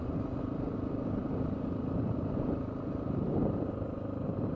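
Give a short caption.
Honda XR650L's single-cylinder four-stroke engine running steadily while the motorcycle rides along a gravel road.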